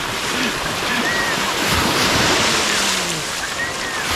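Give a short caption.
Small waves washing and water splashing at the shoreline, with wind on the microphone.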